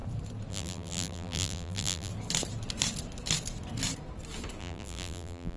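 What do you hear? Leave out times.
Dry, papery onion skins crackling and tearing as an onion is peeled and trimmed against a bonti blade.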